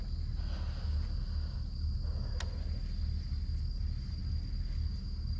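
Low, uneven rumble, with a steady high-pitched insect whine over it. One sharp click comes a little under two and a half seconds in.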